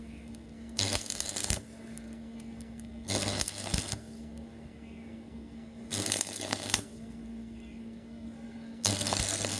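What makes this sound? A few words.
arc welder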